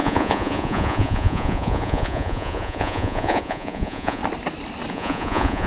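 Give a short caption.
Mountain bike riding fast down a dirt and stony forest trail: wind rushing over the microphone, tyres rolling on the ground, and the bike rattling and knocking over bumps.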